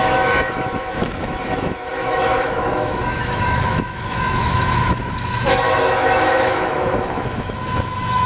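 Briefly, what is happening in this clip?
Union Pacific diesel locomotive's multi-chime air horn sounding several blasts for a grade crossing.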